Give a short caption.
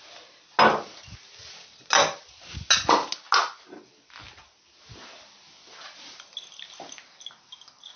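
Scattered knocks, clicks and taps of handling.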